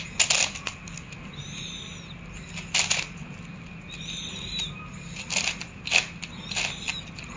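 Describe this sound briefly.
Plastic 9×9 puzzle cube being turned by hand, its layers clicking and clacking at an irregular pace, with a faint steady hum underneath.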